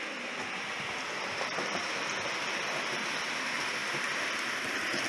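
Model train running along the layout's track: a steady whirring rumble of wheels and motor that grows slightly louder as the train nears.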